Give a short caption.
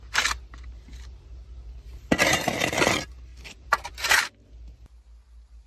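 Shovel blade scraping and slapping wet clay onto the rim of a tandoor's metal lid to seal it.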